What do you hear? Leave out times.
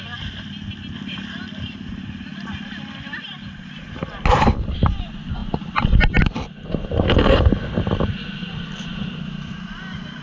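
Outdoor ambience of indistinct voices of people nearby, with a steady low background hum.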